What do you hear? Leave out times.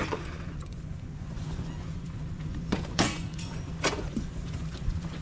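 Motorcycle engine running as the bike rolls slowly, with an even pulsing beat in its note.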